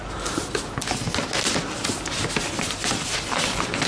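Thin protective plastic film being peeled off a DJI Mic charging case: a run of soft, irregular crackles and crinkles, with a sharper tick near the end.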